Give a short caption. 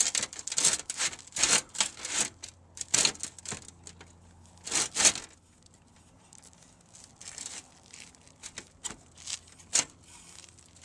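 Sheet-metal roof-vent flashing being slid and worked up under asphalt shingles.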